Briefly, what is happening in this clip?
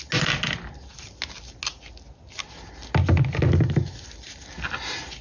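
Handling noise of a Sachs Huret rear derailleur's jockey-wheel cage and small metal parts in rubber-gloved hands: scattered light clicks.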